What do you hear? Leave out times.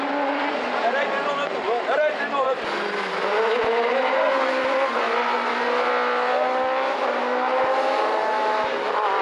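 Several rallycross buggy engines racing, revving high through the gears, the pitch climbing and dropping back again and again as they accelerate out of corners and pass.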